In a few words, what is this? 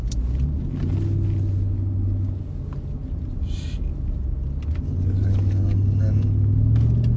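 car engine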